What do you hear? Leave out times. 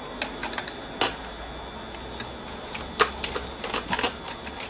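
Scattered light clicks and taps from hands handling the Sony PMW-EX1 camcorder's plastic body and ribbon cable during disassembly.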